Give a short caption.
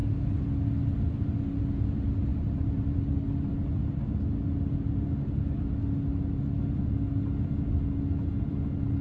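Boeing 787-8's Rolls-Royce Trent 1000 turbofan engines at climb thrust, heard inside the cabin: a steady roar with a low rumble and a constant hum.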